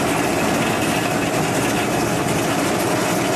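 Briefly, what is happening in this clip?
Diesel engine of a Billard T75 narrow-gauge locotractor, heard from inside its cab while the locomotive runs along the track, with rail running noise. The engine note drops and rises a few times as the throttle changes.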